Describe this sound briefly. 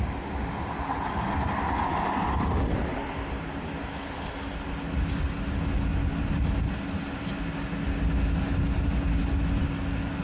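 A CSX diesel locomotive, the hopper train's rear distributed-power unit, passing under power.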